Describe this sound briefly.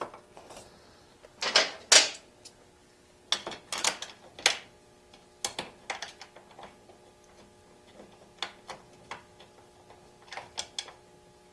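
Hands fitting a metal passenger foot-peg bracket and its bolt onto a motorcycle frame: scattered clicks, clinks and knocks of metal on metal, with a few longer scraping stretches. A faint steady hum runs underneath.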